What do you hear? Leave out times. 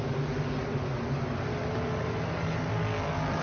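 A field of hobby stock dirt-track race cars running at speed, many engines droning together without a break.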